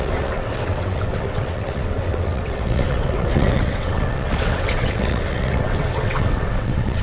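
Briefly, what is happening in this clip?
Wind buffeting the microphone over sea water lapping and sloshing among shoreline rocks.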